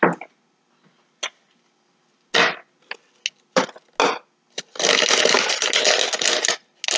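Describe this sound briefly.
Kitchen handling noises.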